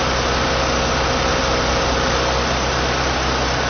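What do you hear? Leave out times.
Gibson 3-ton heat pump outdoor unit running in winter heating mode: a steady hum of the compressor with a faint steady tone, under the rush of air from the spinning condenser fan.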